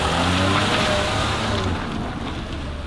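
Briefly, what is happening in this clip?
A car engine running and accelerating as the car pulls away.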